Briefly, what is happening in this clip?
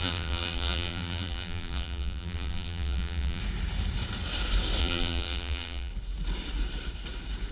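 Snowboard sliding over snow, its hiss swelling into louder rushes several times, as on turns, over a steady low wind rumble on the microphone.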